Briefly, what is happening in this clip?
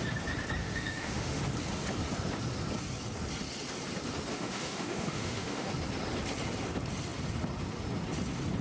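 Steam train in motion behind the Brighton Terrier 0-6-0 tank engine 32678, heard from the leading carriage: a steady rumble and clatter of the wheels on the rails.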